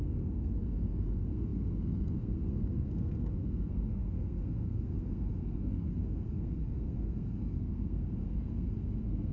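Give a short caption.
Steady low rumble of engine and airflow noise inside the cabin of a Boeing 737-800 on approach with its flaps extended, heard from a window seat beside the wing.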